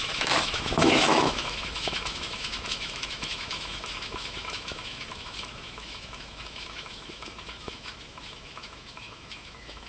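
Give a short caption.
A Babetta moped wheel being spun by hand.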